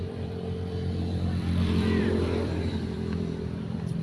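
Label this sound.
engine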